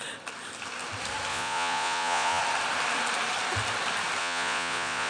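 Audience applauding, building up about half a second in and then holding steady.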